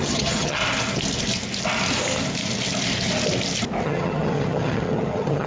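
Kitchen tap running into a stainless steel sink while a carrot is scrubbed under the stream with a bristle vegetable brush. The water shuts off about four seconds in.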